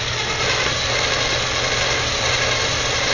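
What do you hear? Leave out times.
Cordless drill (DeWalt DCD777) driving a twist bit into the aluminium mast wall.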